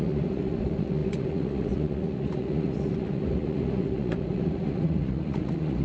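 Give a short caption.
Cabin noise of an Airbus A320 taxiing, heard from a window seat over the wing.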